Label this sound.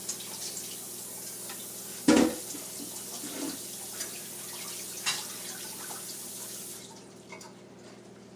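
water tap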